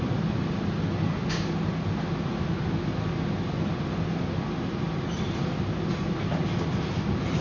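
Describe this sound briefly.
Cikuray passenger train rolling slowly through a station: a steady low rumble and hum.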